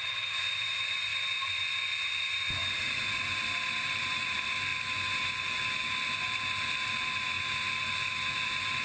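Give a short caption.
Drag car engine running loud and steady, heard from a camera mounted on the car.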